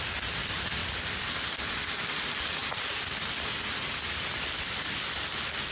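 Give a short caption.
Steady rain falling, with many individual drops ticking sharply close by.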